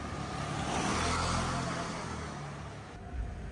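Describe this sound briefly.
A motor vehicle passing by on a street.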